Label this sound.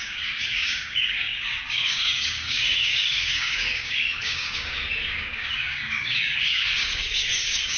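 budgerigar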